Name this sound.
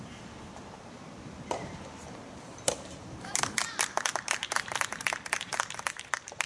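tennis ball hit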